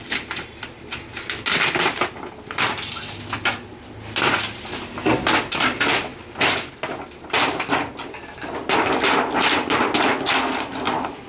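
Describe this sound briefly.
Irregular clicking and clattering of LED TV backlight parts being handled and taken apart by hand, a quick run of sharp knocks that comes in clusters.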